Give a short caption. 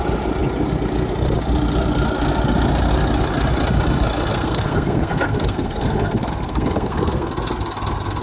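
Mahindra tractor's diesel engine running steadily as it hauls a trolley loaded with soil.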